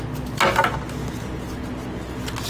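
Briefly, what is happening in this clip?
A tarot deck shuffled by hand: scattered light card clicks and flicks.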